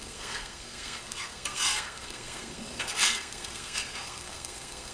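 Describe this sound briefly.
A metal spatula scraping across the steel top of a Blackstone griddle: several short scrapes.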